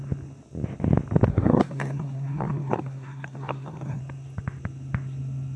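Puppy gnawing a hard rubber ball: scattered clicks and crackles, with a loud cluster of knocks about half a second in, over a steady low hum.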